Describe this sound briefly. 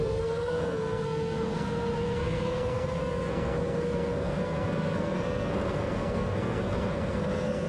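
7-inch FPV quadcopter's brushless motors and propellers whining steadily in flight, heard from the onboard camera over heavy wind rush.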